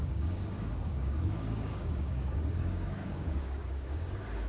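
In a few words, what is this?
boat engine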